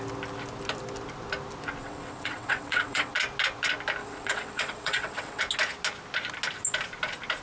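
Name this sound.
nuts and bolts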